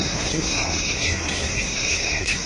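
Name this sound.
bird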